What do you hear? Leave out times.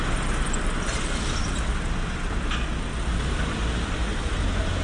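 Street traffic: a car passing by.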